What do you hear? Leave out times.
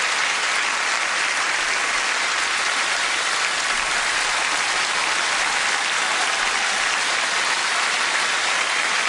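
Large audience applauding steadily, a dense, even clapping that holds without a break.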